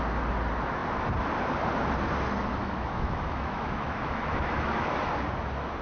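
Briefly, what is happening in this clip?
Road traffic passing close by, with wind rumbling on the bike-mounted microphone.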